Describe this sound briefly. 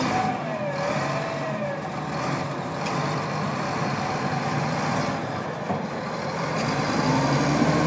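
Shantui SD16 crawler bulldozer working, its Weichai WD10 diesel engine running.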